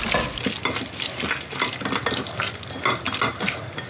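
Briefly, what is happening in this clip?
A gloved hand mixing raw boneless chicken thigh pieces into a wet spice marinade in a glass bowl.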